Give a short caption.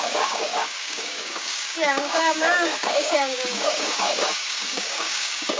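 Rice sizzling as it fries in an iron wok.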